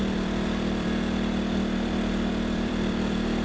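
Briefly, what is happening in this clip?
WEN 2000-watt inverter generator's small gasoline engine running steadily under a light electrical load, an even hum with a strong low tone.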